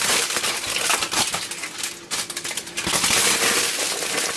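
Aluminium foil crinkling and crackling as it is rolled and pressed by hand around a whole eggplant.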